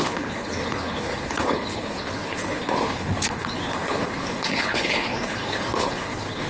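Tennis ball struck with a racket and bouncing on a hard court during a rally: a string of sharp pops, roughly one every second or less.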